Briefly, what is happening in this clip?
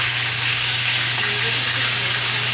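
Chicken sizzling steadily in a frying pan, over a steady low hum.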